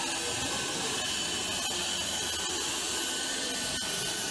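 Suction-cup candy prize machine's vacuum pump running with a steady hiss as the cup grips a candy bag by suction and lifts it.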